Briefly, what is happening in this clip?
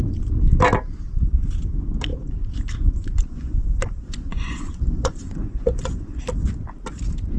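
Small irregular wet crackles and squelches of fingers peeling and squeezing ripe tomatoes over a metal pot.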